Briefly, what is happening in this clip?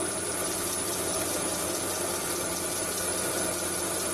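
Chinese mini lathe running steadily at about 980 rpm while a twist drill in the tailstock chuck bores into the spinning workpiece: an even machine hum and whine with no breaks.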